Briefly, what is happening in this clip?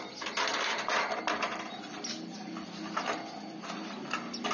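Metal wire bird cage being taken apart by hand: the bars and fittings rattle and clink in many irregular sharp clicks and knocks.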